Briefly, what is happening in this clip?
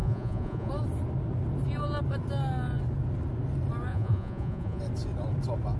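Steady low road and engine rumble inside the cabin of a moving Volkswagen Golf TSI, with snatches of conversation over it.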